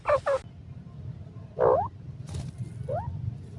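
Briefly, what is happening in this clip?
Grey francolin calling.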